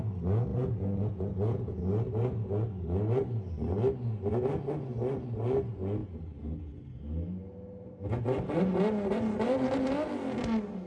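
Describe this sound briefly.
Nissan 240SX drift car engine running at low speed with repeated short throttle blips as it creeps up the ramps into the trailer.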